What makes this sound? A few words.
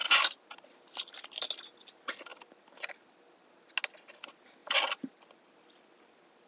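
paper handling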